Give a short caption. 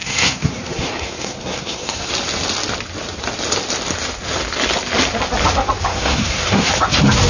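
Pine wood shavings poured out of a large plastic bag onto the coop floor, a rustling hiss that builds and grows louder, with the plastic bag crinkling and hens clucking.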